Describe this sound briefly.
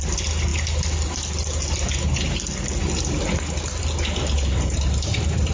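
Heavy rain falling steadily during a storm, with water pouring and splashing and many close drops ticking, over a steady low rumble.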